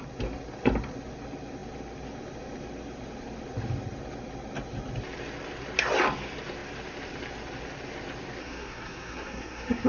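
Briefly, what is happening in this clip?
Noodles and vegetables cooking in a wok with a steady low bubbling hiss. A wooden spatula and metal spoon stir and scrape through the food, with a few sharp clicks of the utensils against the pan.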